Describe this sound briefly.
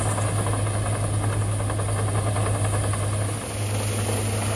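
Whole-tree chipper's diesel engine running hard with a steady deep hum while whole trees are fed into it and chipped, adding a dense noisy grinding over the hum.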